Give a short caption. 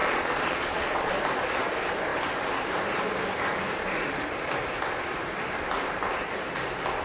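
Audience applauding.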